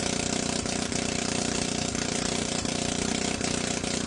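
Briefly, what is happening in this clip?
DuroMax XP7HPE 212cc single-cylinder four-stroke engine running on a homemade go-kart drive train, its speed changing several times.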